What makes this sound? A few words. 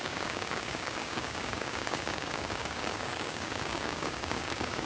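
rain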